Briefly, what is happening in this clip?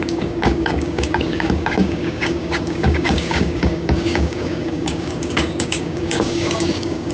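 Light scattered clicks and taps of small hard objects being handled.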